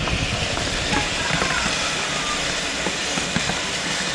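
A tomato mixture sizzling in a large metal pot on the stove: a steady hiss with scattered small pops and ticks.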